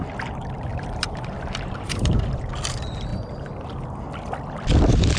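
Shallow salt water sloshing and gurgling around a wading angler's legs, with small splashes and ticks and a low wind rumble on the microphone. About five seconds in, the rumble suddenly grows much louder.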